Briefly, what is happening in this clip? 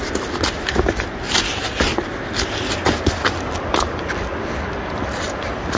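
Footsteps of a hiker walking down a trail: irregular steps and scuffs, a dozen or so sharp knocks unevenly spaced.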